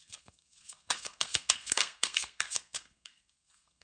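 A small deck of cards shuffled by hand: a quick run of papery riffles and clicks, thickest in the middle and thinning out near the end as a card is drawn.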